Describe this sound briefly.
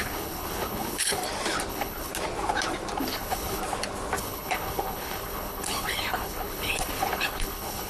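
Scattered sharp clicks and taps of small plastic parts being handled and fitted together in an Opel Vectra B turn-signal and light-switch stalk, about eight over the stretch.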